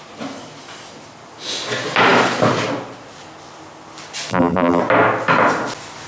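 Bentwood rings from a Thonet-style rocking chair knocking against each other and the table as they are handled and set down: a cluster of knocks about one and a half seconds in, then about four more from about four seconds in.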